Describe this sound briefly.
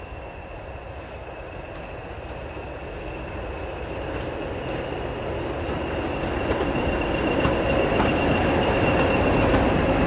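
Diesel-hauled train approaching and passing.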